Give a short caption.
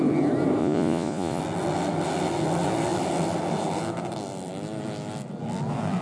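A pack of modified underbone (bebek) motorcycles racing together, their small engines revving hard with pitch rising and falling as the riders work the throttles.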